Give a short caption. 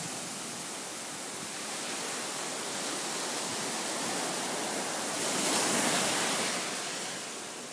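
Ocean surf breaking on the beach.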